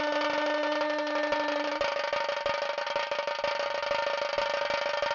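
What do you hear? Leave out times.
Ghumat aarti ensemble playing between verses.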